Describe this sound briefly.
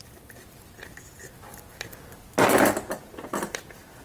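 Small clicks and fiddling of needle-nose pliers working loose the knot in a chainsaw's recoil starter rope.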